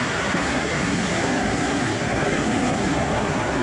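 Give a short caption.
Ocean surf breaking and washing up on a sandy beach.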